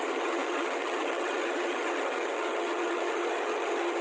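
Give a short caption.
Steady, loud engine-room machinery noise aboard a ship: an even roar with no rhythm or speech in it.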